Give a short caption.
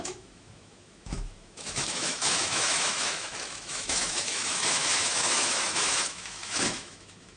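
Plastic packaging crinkling and rustling as vacuum cleaner parts are unwrapped and handled, with many sharp clicks of hard plastic parts.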